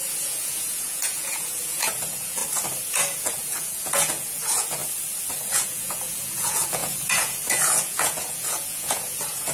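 Steel ladle scraping and knocking against a kadai in irregular strokes, stirring ground masala paste into onions and mint, over a steady sizzle of the mixture frying in oil.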